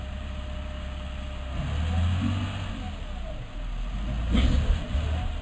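Crawler bulldozer's diesel engine running and revving, with a short, louder burst of noise about four and a half seconds in.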